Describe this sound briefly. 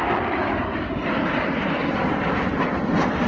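Avro Vulcan XH558 delta-wing bomber flying low past.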